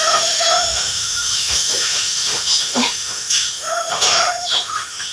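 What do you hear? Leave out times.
Water sloshing and splashing in a steel basin as a slaughtered rabbit carcass is soaked and rubbed by hand, over a steady hiss.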